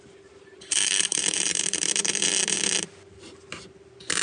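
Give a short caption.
MIG welder laying plug welds through pilot holes to fix a repair panel to a Classic Mini's cross member.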